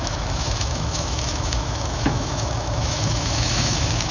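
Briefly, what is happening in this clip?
Wood fire burning under a barbecue grill grate.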